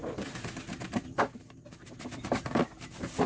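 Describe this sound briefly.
Live mealworms (ulat hongkong) being poured from a plastic scoop into a plastic bucket and gathered by hand across a wooden tray.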